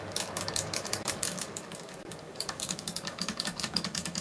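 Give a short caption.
Hand screwdriver turning a small screw into a plywood block.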